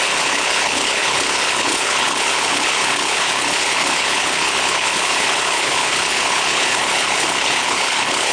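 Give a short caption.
A machine running steadily, with a fast even rhythm under a broad mechanical noise.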